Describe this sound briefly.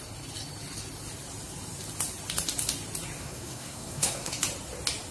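Whole cumin seeds sizzling in hot oil with bay leaves and dried red chillies during tempering: a hiss as the seeds go in.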